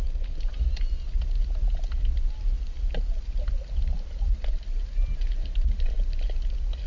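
Underwater sound picked up through an action camera's waterproof housing: a steady low rumble of moving water with scattered sharp clicks.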